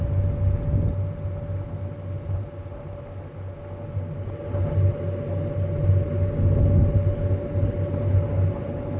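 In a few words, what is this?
boat engine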